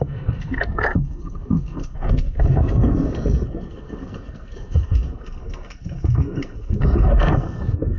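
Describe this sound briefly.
A diver breathing through a regulator underwater.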